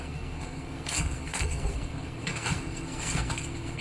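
Topps Triple Threads trading cards being handled and sorted by hand: a few soft, irregular clicks and rustles as the cards slide against one another.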